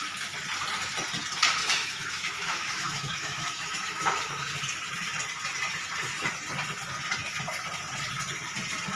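Steady rushing noise like running water, with a sharp knock about one and a half seconds in and a lighter one a few seconds later.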